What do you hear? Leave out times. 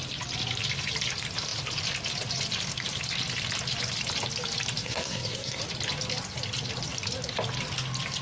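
Battered balut eggs deep-frying in hot oil in a wok, a steady crackling sizzle.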